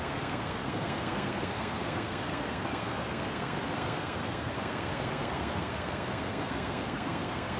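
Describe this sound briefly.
A large river in flood below a weir: fast, muddy water rushing and churning over and past the weir in a steady, unbroken rush of white water.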